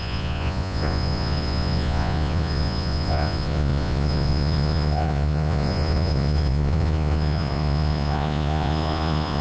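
Outdoor ambience: a steady low rumble that swells around the middle, a high thin tone repeating in short pulses about once a second, and a few faint short animal calls.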